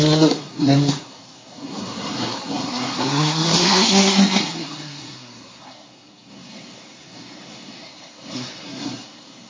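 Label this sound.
car engine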